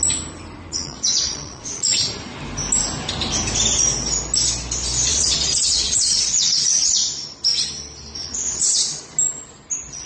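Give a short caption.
Saffron finch (canario criollo) singing: fast runs of high, sharp chirps and trills, one phrase after another with brief pauses between.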